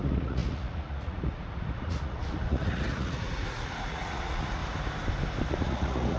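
Low rumble of a semi-truck's diesel engine and truck-stop traffic, with wind buffeting the microphone.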